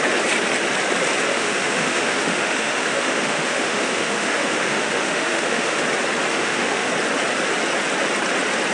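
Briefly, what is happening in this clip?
Shallow, rocky river running steadily over stones, a constant rushing.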